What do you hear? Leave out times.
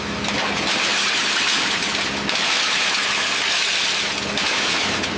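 Hydraulic scrap press compacting metal scrap.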